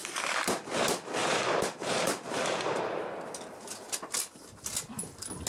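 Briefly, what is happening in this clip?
Rifle fire from several shooters on a range firing line, including a Saiga AK-74 sporter in 5.45×39mm.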